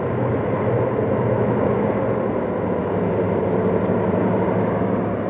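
Lash-up of EMD F9 diesel-electric locomotives working as the train approaches at a distance: a steady engine drone with a low, even engine note that shifts slightly partway through.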